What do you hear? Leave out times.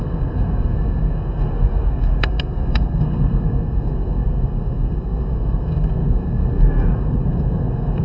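Steady low road and tyre rumble inside a Tesla electric car's cabin while it cruises at about 35–40 mph.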